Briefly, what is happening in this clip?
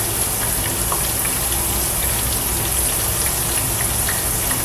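Hot oil sizzling steadily in a deep pot as french fries deep-fry, with a few sharp clicks of a metal utensil against the pot.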